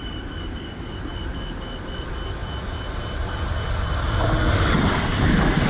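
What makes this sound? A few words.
train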